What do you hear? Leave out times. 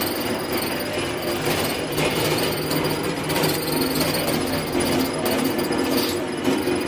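Tractor engine and drivetrain running steadily under way, heard from inside the cab.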